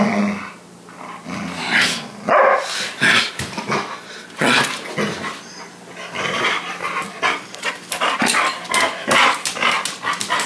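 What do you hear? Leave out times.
Yellow Labrador-type dog barking with a bone in its mouth while in a play bow, a typical invitation to play.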